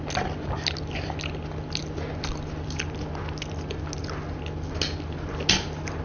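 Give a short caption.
Close-up eating sounds: chewing and biting with many sharp, irregular mouth clicks and short crackles, and fingers mixing soft khichdi on a plate, over a steady low hum.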